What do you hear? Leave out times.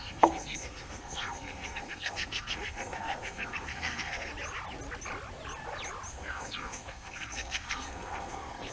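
A banded mongoose troop calling constantly, an overlapping chorus of short, high chirps and twitters.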